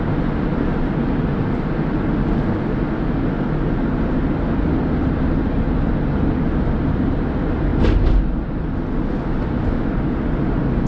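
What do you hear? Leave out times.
A car driving: a steady low rumble of engine and tyre noise on the road.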